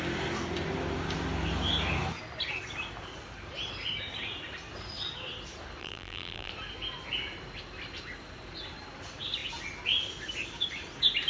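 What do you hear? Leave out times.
Caged red-whiskered bulbuls chirping and singing in short, repeated phrases.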